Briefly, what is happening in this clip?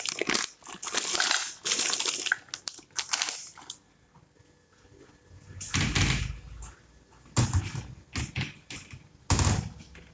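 Plastic bag of frozen mixed vegetables crinkling and rustling as it is handled and opened.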